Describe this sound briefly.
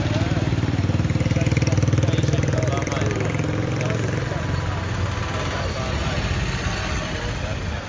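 Street traffic.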